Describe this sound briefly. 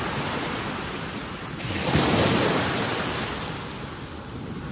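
Wind gusting over the microphone.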